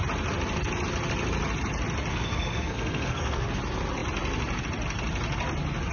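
15 kVA diesel generator engine running steadily at constant speed inside its soundproof enclosure, heard through the open enclosure door.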